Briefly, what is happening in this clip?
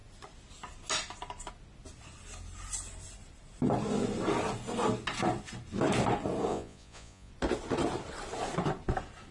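Wooden folding whiteboard easel being handled on a table: the pine frame and legs knock, click and rub against each other and the tabletop, with stretches of scraping and several sharp clicks.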